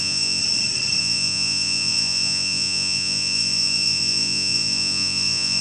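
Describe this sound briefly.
Steady, high-pitched insect chorus that drones without a break, over a low background rumble.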